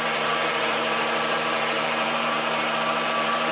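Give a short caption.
Motor drive of an MDF rose engine lathe running steadily during a programmed guilloche cut, a constant whine and hum that does not change.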